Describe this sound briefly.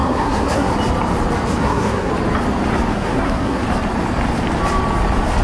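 City-street ambience: a steady low rumble of traffic with faint footsteps on the pavement.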